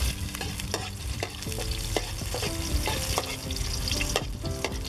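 Food sizzling in hot oil in a steel wok while a metal ladle stirs it, with repeated irregular clinks and scrapes of the ladle against the wok.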